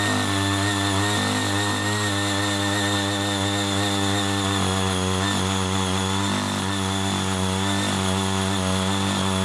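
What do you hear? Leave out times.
Small engine of a CY80 mini power tiller running steadily under load while its six rotary tilling blades churn through soil, the engine note wavering slightly as the load changes.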